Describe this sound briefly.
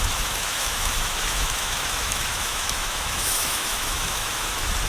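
Chicken sizzling in a wire grill basket over glowing charcoal: a steady hiss.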